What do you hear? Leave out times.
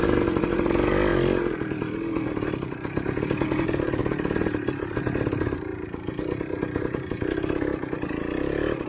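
Enduro motorcycle engine running with the throttle rising and falling, along with repeated clatter and knocks from the bike working over rough ground.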